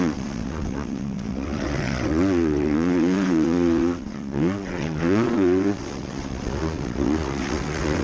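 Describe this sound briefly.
Honda CRF250R motocross bike's single-cylinder four-stroke engine revving hard, its pitch climbing and falling over and over as the rider opens the throttle, shifts and backs off through the turns.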